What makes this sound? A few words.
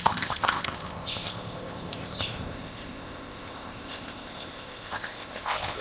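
water splashing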